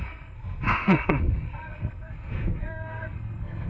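A man laughs in a short burst about a second in, over a steady low rumble on the microphone.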